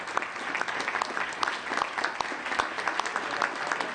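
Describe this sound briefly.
Audience applauding, breaking out suddenly and keeping up steadily.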